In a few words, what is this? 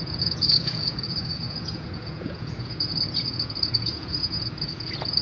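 insect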